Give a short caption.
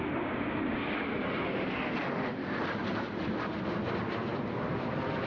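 Eurofighter Typhoon jet engines.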